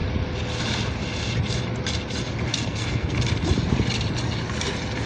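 Steady low hum of a boat engine running, with irregular splashes and rustling as a fishing net is hauled aboard by hand.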